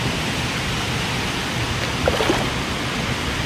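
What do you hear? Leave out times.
Steady rushing noise, the sound of moving water or wind, with a few light clicks and knocks as fishing line and tackle are handled in a kayak.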